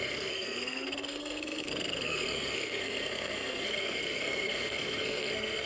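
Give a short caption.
Motor of an old electric snowblower running steadily with a whine as it churns through snow.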